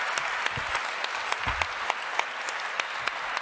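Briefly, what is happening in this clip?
Audience applauding, many hands clapping in a steady patter that slowly dies down.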